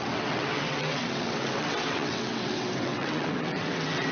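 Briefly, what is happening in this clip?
Pure stock race cars running on a dirt oval: several engines at once, their pitch rising and falling as the cars accelerate and lift around the track.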